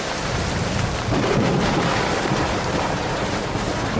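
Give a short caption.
Steady rain, swelling in.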